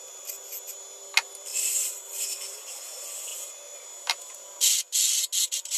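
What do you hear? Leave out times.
A lathe is turning a maple and purpleheart ornament while a carbide-tipped tool cuts the spinning wood, throwing off shavings. The scraping cutting noise comes and goes in short, irregular strokes, with a few sharp ticks.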